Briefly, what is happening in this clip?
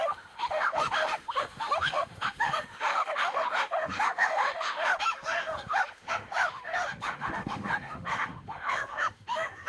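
Many penned small dogs barking and yapping at once in a continuous, overlapping din that never lets up.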